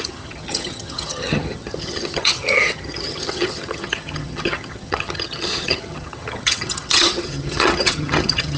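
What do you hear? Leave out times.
Close-miked chewing and mouth sounds of a man eating rice with chicken gizzard curry by hand, with irregular sharp clicks from his fingers mixing the rice on a steel plate.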